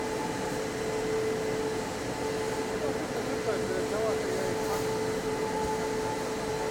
Strozynskiego, Orlen gas station - car wash and air compresor
sound of automatic car wash in full operation. man talking on a phone nearby. air compressor pumping air into a tire. (roland r-07 internal mics)
Poznań, Poland, 12 September, 11:04